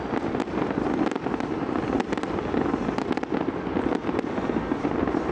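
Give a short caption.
Fireworks display bursting.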